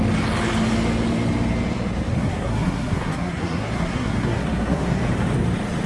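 Road traffic: engines of vehicles running and passing on the street, a steady low hum with traffic noise.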